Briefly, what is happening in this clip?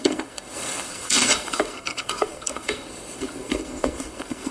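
Screwdriver turning the small screw that fastens a wireless camera to its metal mounting bracket: irregular small metallic clicks and scrapes.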